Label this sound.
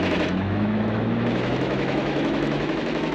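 machine gun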